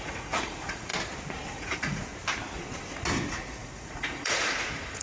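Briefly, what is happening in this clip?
Light clicks and knocks of folding stainless steel furniture being handled.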